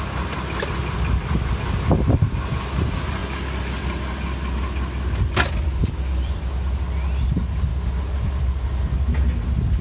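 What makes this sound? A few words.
car engine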